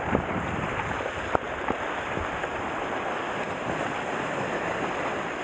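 Sea surf washing steadily against the shore rocks, with wind on the microphone and a few short, sharp clicks.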